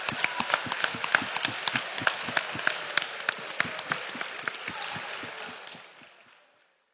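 Applause, many hands clapping in a dense patter that thins and dies away about five and a half seconds in.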